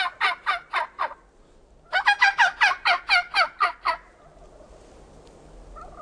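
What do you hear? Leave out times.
Wild turkeys calling in rapid runs of evenly repeated notes: one short run.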